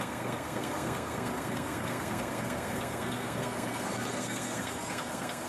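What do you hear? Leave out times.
Iowa-style high-speed barbed wire machine running at speed: a fast, continuous mechanical clatter over a steady hiss.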